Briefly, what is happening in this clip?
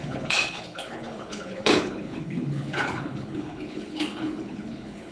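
A metal spoon stirs and scrapes inside an aluminium pressure cooker, with sharp clinks of metal on metal.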